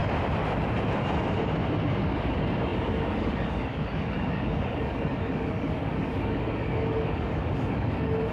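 Autorack freight cars rolling past: a steady rumble and rush of steel wheels on rail. A faint ringing tone rises briefly near the end.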